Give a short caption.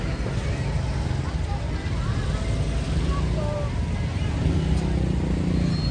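Busy street-market ambience: a steady low rumble of motorbike traffic with indistinct chatter of people in the background.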